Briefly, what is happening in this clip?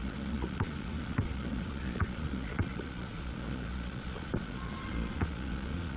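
Basketball bouncing on an outdoor asphalt court as it is dribbled.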